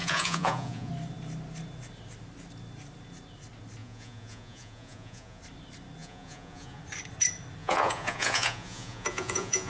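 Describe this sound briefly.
Metal hand tools clinking and clicking in short clusters as a socket wrench and extension are worked on the engine cover bolts of a Yamaha Mio scooter, during the strip-down to check the stator coil.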